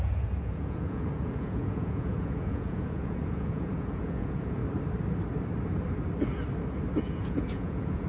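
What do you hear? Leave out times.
Steady, heavy low rumble of an Airbus A319's engines and airflow heard inside the cabin.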